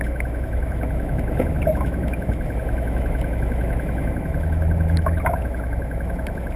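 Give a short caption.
Muffled water noise and a low steady rumble from the boat, heard through a camera held under water.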